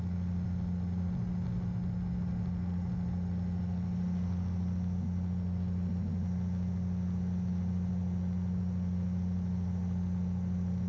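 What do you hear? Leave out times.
Beaver RX 550 ultralight's pusher engine and propeller running steadily in level flight, a loud drone held at one pitch.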